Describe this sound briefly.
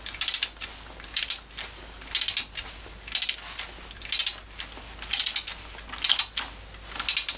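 Socket ratchet clicking as it turns an oil pump mounting bolt.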